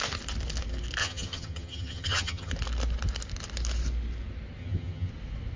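A Digimon Card Game booster pack wrapper being torn open and crinkled by hand, with several sharp tears and rustles that stop about four seconds in.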